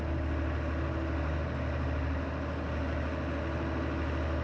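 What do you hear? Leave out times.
Allis-Chalmers 200's turbocharged six-cylinder 301 cu in diesel running under load, heard from the operator's seat while pulling a tandem disk.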